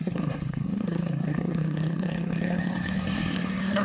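Honda Dio scooter's single-cylinder four-stroke engine running with its silencer missing, a loud open exhaust; it revs up as the scooter pulls away about a second in, then holds a steady note while riding.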